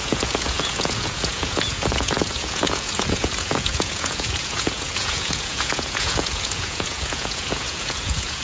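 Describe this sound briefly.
Steady rain falling.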